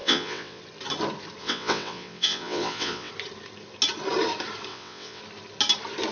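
A spoon stirring beef korma masala frying in ghee in a pressure cooker pot, with a steady sizzle under it. The spoon knocks and scrapes against the metal pot every second or so.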